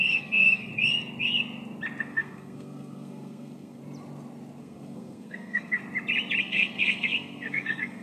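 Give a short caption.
Chalk-browed mockingbird singing.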